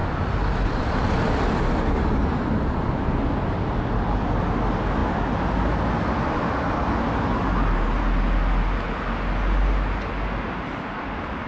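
Street traffic: vehicles passing on the road, a steady rumble that swells about one and a half seconds in and again near nine and a half seconds in.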